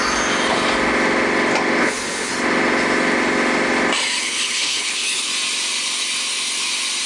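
A 1987 Takisawa MAC V2E vertical machining center's spindle turning a cutter as it machines a block held in the vise, a steady whine of several tones over cutting noise. About four seconds in, the lower tones drop out and a higher, hissing cutting noise is left. The fuller sound returns just before the end.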